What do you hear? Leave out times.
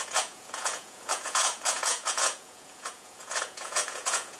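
A 3x3 Rubik's cube being turned fast by hand: quick runs of plastic clicking and clacking as the layers snap round.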